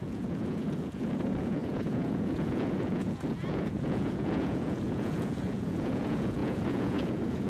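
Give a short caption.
Wind blowing across the camera microphone.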